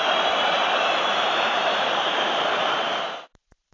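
Steady noise of a football stadium crowd, cutting off abruptly about three and a half seconds in, followed by a short run of faint clicks that fade away.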